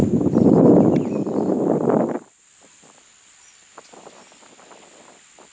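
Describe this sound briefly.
Insects chirring steadily at a high pitch in a quiet rural background.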